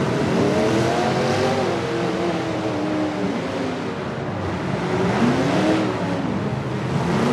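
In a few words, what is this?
car engine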